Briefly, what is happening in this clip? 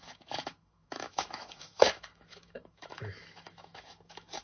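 A small cardboard blind box being torn open by hand: scattered sharp rips, crackles and scrapes of card.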